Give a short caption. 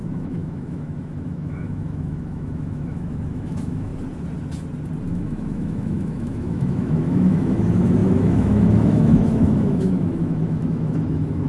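Mitsubishi Fuso Aero Star (PKG-MP35UP) city bus heard from inside the passenger cabin, its diesel engine running as the bus drives.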